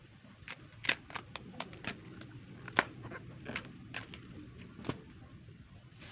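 A bamboo shoot being peeled with a knife, its tough outer sheaths cracking and snapping as they are cut and pulled away: irregular sharp cracks at uneven intervals, two louder ones early on and midway.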